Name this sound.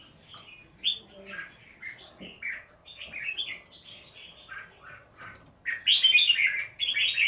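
bulbul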